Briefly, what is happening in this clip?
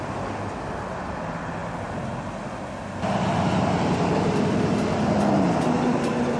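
Pickup truck engines running amid a steady din of traffic, with a low hum under a broad rushing noise.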